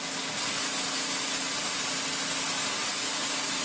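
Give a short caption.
Oxy-fuel cutting torch on a CNC torch table hissing steadily as it cuts steel plate, with a faint steady hum underneath.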